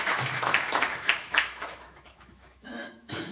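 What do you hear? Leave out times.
Audience applauding.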